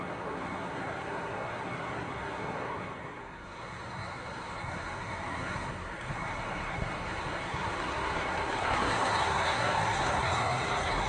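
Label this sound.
diesel train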